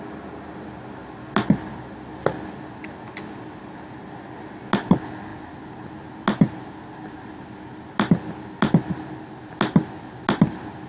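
Sharp clicks of a computer mouse button, most in quick pairs, about nine times at uneven intervals over faint room tone.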